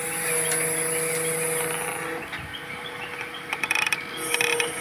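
JCB backhoe loader's diesel engine idling steadily, heard from the cab. From about three and a half seconds in there is a short run of rapid metallic clicking and rattling.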